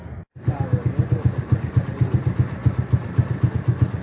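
A small engine running at a steady idle, a regular low thudding of about five beats a second, starting after a brief break in the sound about half a second in.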